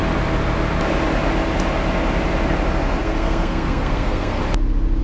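Smart Fortwo 451's one-litre three-cylinder turbo petrol engine idling steadily, heard from inside the cabin, with a broad hiss over it that cuts off sharply about four and a half seconds in.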